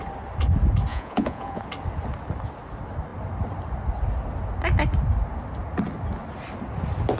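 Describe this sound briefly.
Small dog chewing a yellow rubber duck toy, with a few short, sharp squeaks or squawks.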